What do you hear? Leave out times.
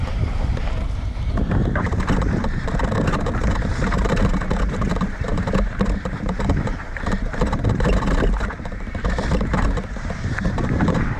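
Mountain bike descending a rocky dirt trail: tyres rumbling over dirt and rock and the bike rattling, under heavy wind buffeting on the action-camera microphone.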